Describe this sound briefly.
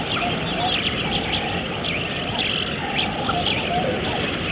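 A dense chorus of wild birds chirping and calling, many short chirps over repeated lower calls.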